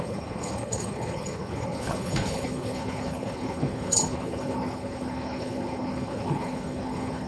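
A small bell on a kitten's collar giving a few faint jingles as the kitten wrestles with a hand, over steady background noise, with a steady low hum that starts about two seconds in.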